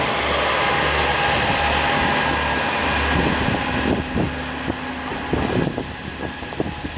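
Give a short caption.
KiHa 47 diesel railcar's engines working under load as the two-car train pulls away and accelerates past, a whine climbing slowly in pitch as it gathers speed.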